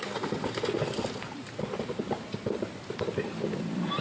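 Hoofbeats of a ridden horse on a sand arena surface, a run of dull thuds that grows fainter after the first second or so as the horse moves away.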